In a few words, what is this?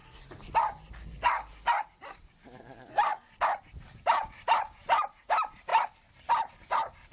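dog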